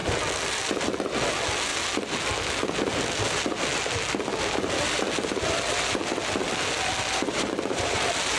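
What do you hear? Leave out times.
Fireworks going off in quick succession: a dense, unbroken crackle of many sharp pops and bangs.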